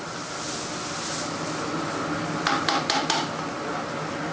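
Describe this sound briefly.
Hot dosa griddle sizzling and hissing in bursts over a steady kitchen hum.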